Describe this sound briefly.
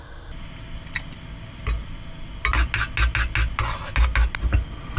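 A wooden spoon scrapes and taps against a nonstick wok as it spreads cooking oil around the pan.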